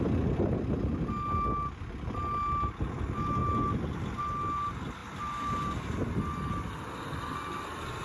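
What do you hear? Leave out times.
Peterbilt 365 dump truck's diesel engine running as the truck drives up close, getting louder.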